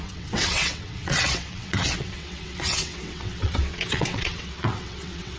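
A knife scraping chopped onion off a flexible plastic cutting board into a skillet: about four short scrapes, then a few light clicks and taps a little before the end.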